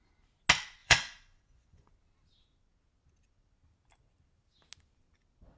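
Two sharp clicks a little over half a second in, then a single light tick and a short patter of clicks near the end: steel tweezers and small lock pins handled against the Abus Bravus 4000's lock cylinder and a wooden pin tray.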